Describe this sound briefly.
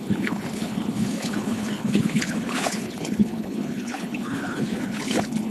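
Water trickling and dripping off a cast net as it is hauled up out of the water beside a wooden boat, with scattered small splashes and clicks.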